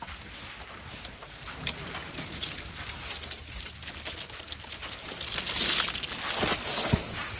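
Rustling and scuffing of elephants moving in dry sand around a calf lying on the ground, a crinkling noise with a few sharp ticks, busiest about five and a half to six and a half seconds in.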